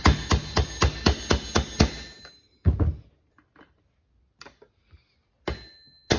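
Plastic-faced mallet striking a screwdriver set against a Husqvarna 340 chainsaw's clutch to tighten it onto its reverse-threaded shaft. About ten sharp taps at roughly four a second with a light metallic ring, then single taps about three seconds in and near the end.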